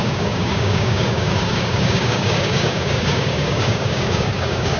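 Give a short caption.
A freight train's cars, tank cars and open-top hoppers, rolling past close by, their steel wheels clicking rapidly over the rail joints in a continuous clatter.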